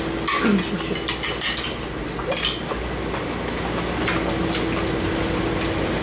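Spoons, chopsticks and bowls clinking and scraping at a shared hot pot table, in scattered short clicks, most of them in the first half, over a faint steady hum.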